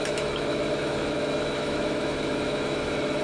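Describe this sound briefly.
Wood lathe running with a steady hum while a turning tool cuts a spinning ash blank.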